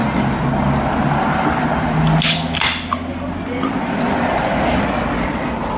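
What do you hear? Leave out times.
Handling noise of a camera being picked up and moved around, over a steady low hum.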